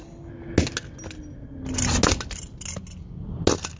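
Claw hammer striking a toy car on concrete, smashing it apart: three sharp metallic blows about a second and a half apart, the middle one loudest, with small clinks of loose pieces between.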